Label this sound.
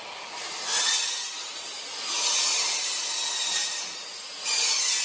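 noise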